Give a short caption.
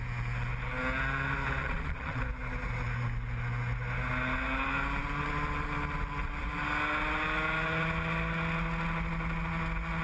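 Vehicle engine running hard.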